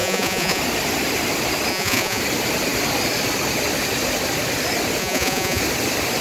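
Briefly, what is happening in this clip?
Steady, even rushing noise with no breaks.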